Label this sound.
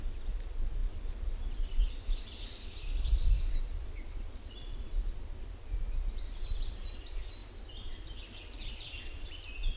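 wind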